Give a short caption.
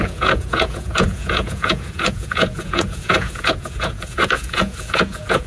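Steering wheel bolt of a BMW Z4 M Roadster being turned in by hand onto the steering shaft.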